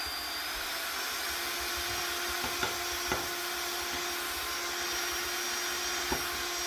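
Handheld electric mixer running steadily as its beaters work through cake batter in a stainless steel pot while flour is added, with a few short clicks over the motor's hum.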